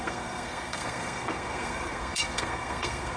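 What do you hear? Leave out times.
Scattered small clicks and ticks from fingers working at the plastic cap of a glass syrup bottle, a few sharper ones standing out among them.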